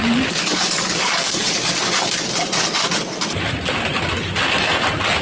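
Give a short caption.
Foil snack packets crinkling and rustling as they are torn open and handled, in a run of quick irregular crackles.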